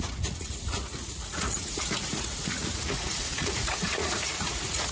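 Snow crunching and being packed onto the burning wreck of an IZh motorcycle to put out the fire, a run of irregular knocks and crackles.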